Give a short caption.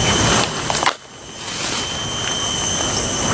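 Brushing and trampling through dense jungle undergrowth on foot, with a steady high-pitched insect drone running underneath.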